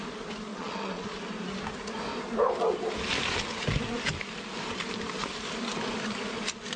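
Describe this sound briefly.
A dense swarm of honeybees buzzing steadily around their exposed comb, close to the microphone. Brief knocks and rustles are scattered through the buzz.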